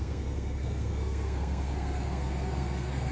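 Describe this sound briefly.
ZDM-4A narrow-gauge diesel locomotive idling.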